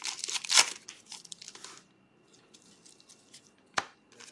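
Plastic wrapper of a Panini soccer trading-card pack crinkling and tearing in gloved hands, with a loud crackle about a second in. A quiet lull follows, then a single sharp click near the end.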